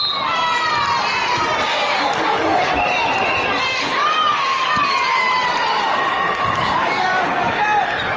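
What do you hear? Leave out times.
Indoor volleyball game sounds: players' shoes squeaking on the court, ball hits and shouts over a background of crowd chatter.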